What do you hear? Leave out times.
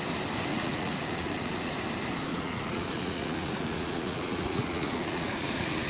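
Water spilling over the long crest of a check dam weir and churning white in the pool below: a steady, even rushing.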